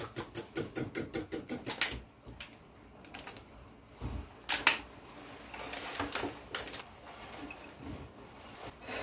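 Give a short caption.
A metal spoon and a knife clinking and scraping on a ceramic bowl and plate.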